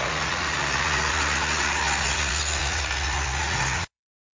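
An engine idling steadily, with a low, even hum. It cuts off suddenly about four seconds in.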